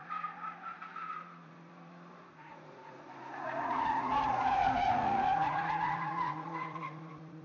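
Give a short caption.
Suzuki Swift rally car driving hard on a stage, its engine held at high revs.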